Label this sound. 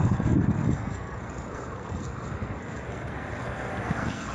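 wind noise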